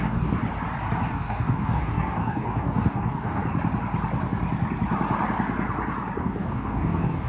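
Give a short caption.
Steady low engine rumble with a faint steady hum.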